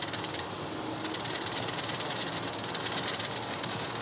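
A paper blending stump rubbing graphite into drawing paper in faint, quick strokes, working the graphite down into the paper's tooth.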